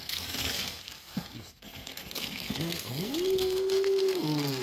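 Wrapping paper rustling and crinkling as hands dig through a plastic tote of paper-wrapped items. About two and a half seconds in, a person makes a long hummed vocal sound that rises, holds and falls away.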